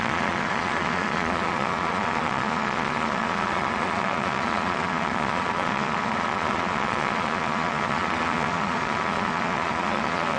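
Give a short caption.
A fire truck's engine running steadily, a constant drone with a steady hum that neither rises nor falls.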